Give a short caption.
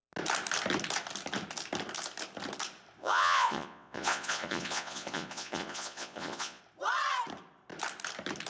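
Step team stepping.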